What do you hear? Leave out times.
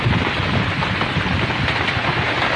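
Heavy rain pouring steadily as an even hiss.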